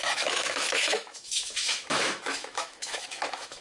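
Cardboard box and packaging being rummaged through by hand: irregular rustling with sharp clicks and light knocks, in bursts with short quieter gaps.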